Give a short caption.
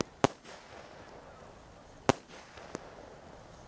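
Aerial fireworks bursting overhead.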